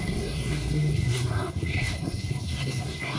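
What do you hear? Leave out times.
Domestic chickens clucking.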